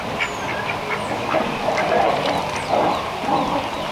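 Farmyard poultry calling, with small birds chirping in the background.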